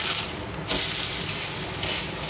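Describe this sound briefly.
A batter pancake frying with a steady sizzle on a flat griddle pan while it is flipped and pressed with a metal spatula. A few sharp clacks of the spatula on the pan.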